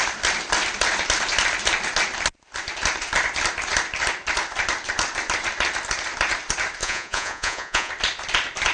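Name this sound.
applause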